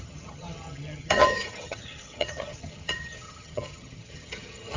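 A flat metal spatula stirring thick pork fry in a large metal cooking pot, scraping the bottom and knocking against the pot in a string of short strokes. The loudest knock comes a little over a second in.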